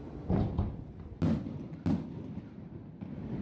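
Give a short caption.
Aerial firework shells bursting.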